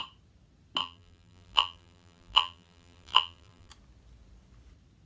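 Metronome clicking at a steady beat, five clicks about 0.8 s apart, then it stops a little over three seconds in.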